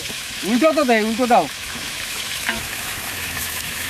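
Fish pieces deep-frying in a large wok of hot oil, sizzling steadily, while a metal slotted spoon stirs through them and lifts them out. A brief voice rises and falls about a second in.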